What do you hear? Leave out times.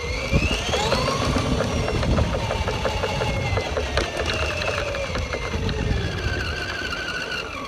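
Axial RC Jeep Rubicon's electric motor and gears whining as it drives.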